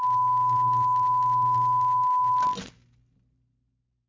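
Television test-pattern tone effect: a steady high-pitched beep over crackling static and a low buzz, cut off about two and a half seconds in by a brief burst of static.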